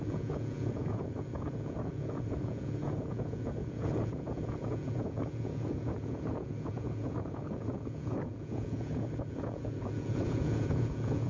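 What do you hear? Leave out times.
Speedboat under way at speed: a steady engine drone with water rushing along the hull and wind buffeting the microphone.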